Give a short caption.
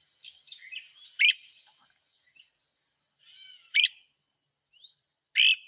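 Great crested flycatcher calling.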